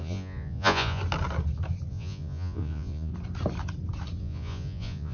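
Trading cards being handled and slid through the hands: soft scrapes and light clicks of card stock, with one sharper tap about half a second in.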